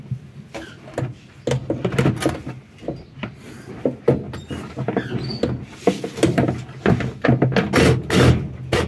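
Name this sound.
cordless drill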